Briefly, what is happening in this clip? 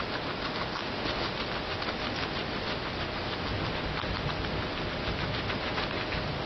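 Guinea pig chewing parsley: faint, rapid crunching clicks of its teeth on the leaves and stems, with a couple of sharper single clicks.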